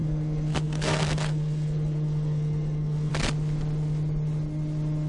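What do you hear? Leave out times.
Electric motor and pusher propeller of a Mowe flying wing running at steady throttle, heard from the onboard camera's microphone as a loud, even hum at one pitch.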